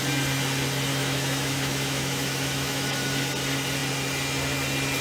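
Steady low mechanical hum, such as a fan or small motor running, holding a constant pitch with no change.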